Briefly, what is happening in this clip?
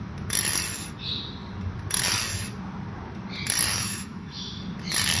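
Balisong butterfly knife (an Apocalypse clone of the Cygnus V2 with 7075 aluminium sandwich handles) being flipped.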